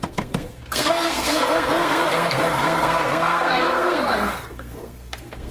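Stick blender running in raw soap batter for about three and a half seconds, its motor pitch dipping and rising about three times a second as it is worked through the batter, then cutting off. A few sharp clicks and knocks come just before it starts.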